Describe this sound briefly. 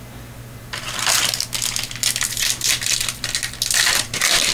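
A Donruss Optic basketball card pack's wrapper faintly crinkling and tearing open.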